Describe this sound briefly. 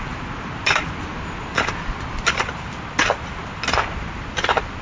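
Hand digging.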